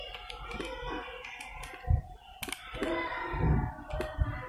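Casio fx-991ES calculator keys being pressed while entering numbers: several soft, irregular clicks, with a couple of dull low thumps.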